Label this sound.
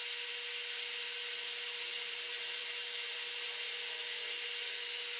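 lathe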